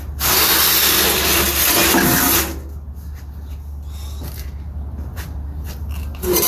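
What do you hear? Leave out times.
Rusty steel exhaust pipe and muffler scraping and dragging on a concrete floor in several separate bursts, with a few short metal knocks that ring briefly.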